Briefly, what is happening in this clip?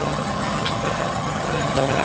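City bus engine running as the bus pulls away.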